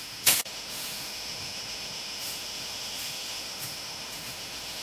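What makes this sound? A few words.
tool strikes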